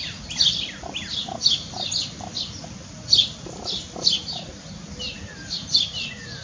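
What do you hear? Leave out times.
Birds chirping steadily.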